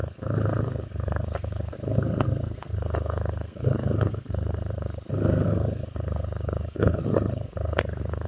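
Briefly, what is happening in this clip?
Turkish Angora cat purring steadily while being stroked on the head, the purr swelling and fading with each breath.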